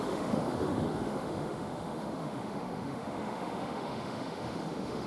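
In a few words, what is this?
jet airliner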